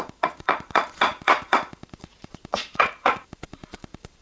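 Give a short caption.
Sharp wooden taps on a wooden molding flask packed with sand.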